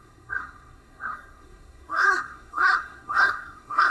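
A crow cawing repeatedly, about six caws roughly every half second or so, the last four louder.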